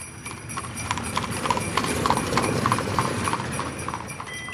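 Horse hoofbeats clip-clopping at an even walking pace, about three or four strikes a second, swelling in and then easing off. A high ringing chime comes in near the end.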